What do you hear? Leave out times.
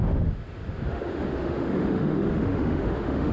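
Heavy surf breaking and surging over a rock ledge as a steady wash of whitewater.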